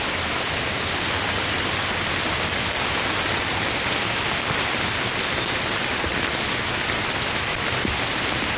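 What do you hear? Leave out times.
Steady rain falling and splashing, an even hiss of many drops, with a few louder single drops striking close by.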